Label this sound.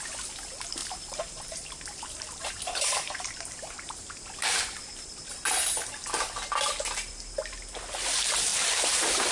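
water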